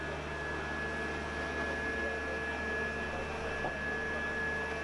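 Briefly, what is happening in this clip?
Machinery at a flood pump station running: a steady mechanical drone with a constant high whine and a deeper hum.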